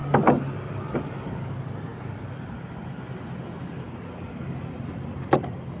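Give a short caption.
Outdoor hum of distant traffic, with scattered clicks and knocks from a tube of construction adhesive and a caulking gun being handled on a concrete ledge.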